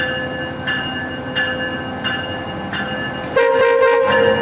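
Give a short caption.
GO Transit MPI MP54AC diesel locomotive drawing slowly into the station with its engine running steadily.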